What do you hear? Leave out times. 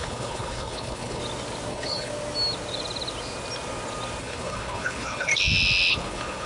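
Outdoor field ambience: scattered short, high bird calls over a steady background hiss and faint hum.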